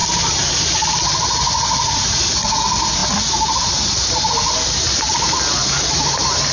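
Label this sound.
animal call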